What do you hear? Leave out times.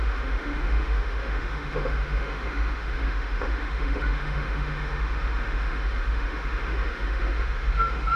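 Off-road vehicle engine running steadily at low revs under load while dragging a disabled Jeep along a dirt track on a tow strap, over a heavy low rumble.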